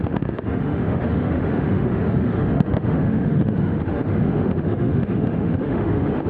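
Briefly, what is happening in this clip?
Wind rushing over the microphone of a moving motorcycle, with engine and road noise under it, loud and steady.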